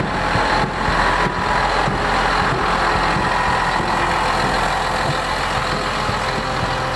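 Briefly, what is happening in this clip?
A heavy vehicle's engine running steadily at low speed, as from a lorry or tractor pulling a carnival float.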